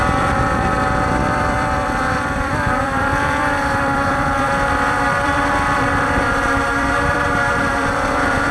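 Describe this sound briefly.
Walkera Scout X4 quadcopter's electric motors and propellers running in flight, heard from on board.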